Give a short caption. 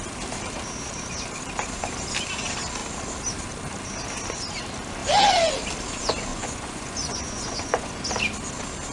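Small birds feeding at an old rain-gutter feeder: scattered short chirps and light pecking clicks.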